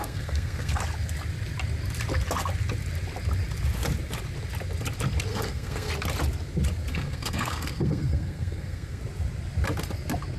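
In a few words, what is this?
water splash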